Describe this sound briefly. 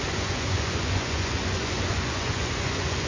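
Small waterfall pouring over a rock ledge into a churning pool: a steady, even rush of falling water.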